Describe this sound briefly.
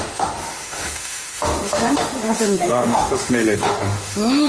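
A steel spatula stirring boiled, squeezed bamboo shoots into a mustard-seed, garlic and chilli tempering in a steel kadhai, scraping the pan in repeated strokes while the food sizzles lightly.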